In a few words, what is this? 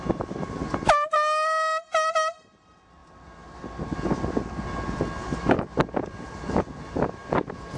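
air horn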